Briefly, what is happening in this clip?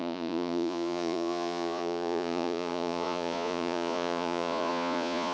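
Pagani Zonda V12 engine swapped into a BMW 1 Series, pulling under load on a chassis dyno: a loud, steady engine note whose pitch rises slowly and evenly as the revs climb.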